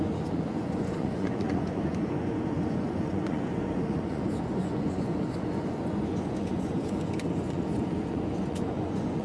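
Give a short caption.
Steady cabin noise of an Airbus A319 on final approach: the rumble of its CFM56 engines and the rush of airflow over the extended flaps, heard from inside the cabin, even in level, with a faint steady hum.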